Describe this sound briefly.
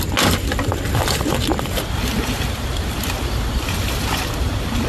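Footsteps in dry grass and twigs.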